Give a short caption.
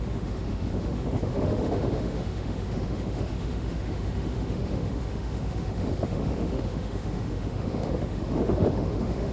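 Wind buffeting the microphone over the low rumble of a tuna longline fishing boat under way.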